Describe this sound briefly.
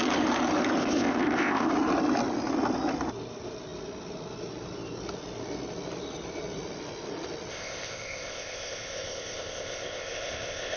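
Radio-controlled 16mm-scale garden-railway railcar running along the track, its gearhead motor and bevel gear drive running and its wheels rolling on the rails.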